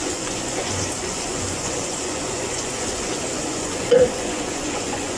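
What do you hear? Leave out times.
Eggplant slices shallow-frying in oil in a pan: a steady, soft sizzle.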